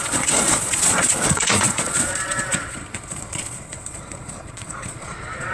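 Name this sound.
horse hooves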